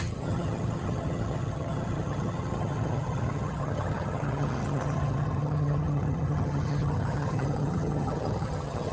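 Ram 2500's Cummins 6.7-litre straight-six turbo diesel cold-starting after days in freezing weather and settling into a steady idle, sounding clean.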